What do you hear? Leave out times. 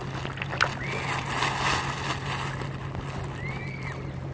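Lake water lapping and sloshing at the edge among swimming mute swans and mallards, coming in several splashy bursts over a steady low hum.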